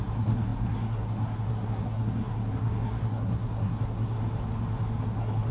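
Steady low machine hum with a few faint steady tones above it, unchanging throughout.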